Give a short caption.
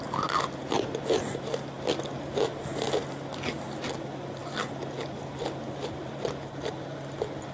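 Close-miked eating: crunchy bites into hard grey lumps and chewing.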